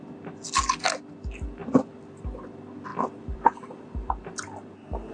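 A person biting and chewing crunchy food close to the microphone: irregular crisp crunches every half second to a second, over a faint steady hum.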